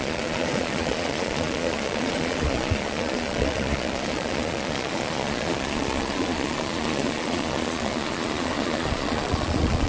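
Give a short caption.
Shallow creek rushing and gurgling steadily over rocks in a riffle.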